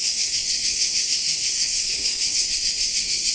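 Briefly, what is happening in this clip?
Cicadas chorusing: a loud, shrill, continuous buzz with a fast, even pulse.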